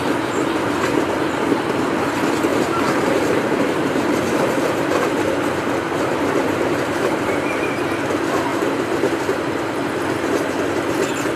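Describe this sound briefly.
Indian passenger train coaches rolling slowly past at close range: a steady rumble of wheels on rail, with a few faint clacks over the rail joints.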